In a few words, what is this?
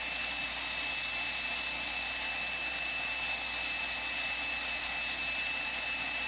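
cordless drill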